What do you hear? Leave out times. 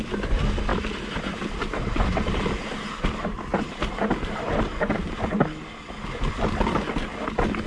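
Mountain bike rolling fast down a dirt singletrack: continuous tyre and ground rumble with frequent rattles and knocks from the bike over bumps, roots and rocks.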